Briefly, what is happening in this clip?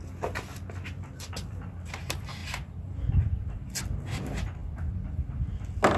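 Irregular knocks and scuffs from a plastic kayak being shifted on a wheeled kayak cart, over a steady low rumble.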